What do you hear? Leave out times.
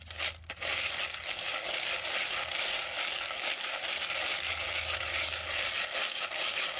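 Aerosol cleaner spraying onto lead air-rifle slugs in a plastic bowl in one long steady hiss.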